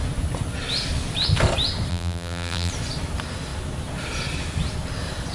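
Birds calling with short chirps that sweep up and down in pitch, repeated every second or so, over a steady low rumble.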